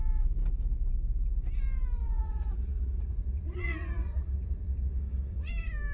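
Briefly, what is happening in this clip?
Domestic cat meowing repeatedly.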